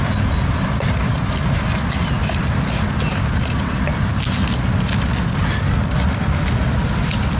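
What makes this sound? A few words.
insect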